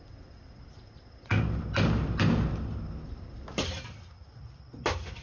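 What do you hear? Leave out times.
Hammer blows on wood, as when wooden wall boards are nailed up: bursts of several quick strikes with pauses between.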